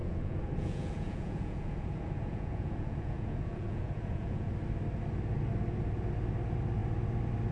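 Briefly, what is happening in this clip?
Mercedes-Benz O530 Citaro Facelift city bus heard from inside on the move: a steady diesel engine drone with road rumble.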